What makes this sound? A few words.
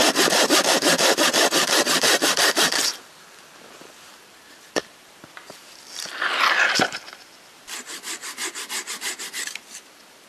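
hand saw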